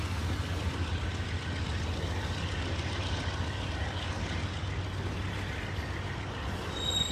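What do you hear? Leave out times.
Freight train's cars rolling past on the tracks below, a steady low rumble that slowly fades as the train moves away.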